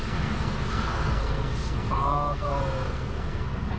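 Steady road and engine rumble inside a moving car's cabin, with a brief voice sound about two seconds in.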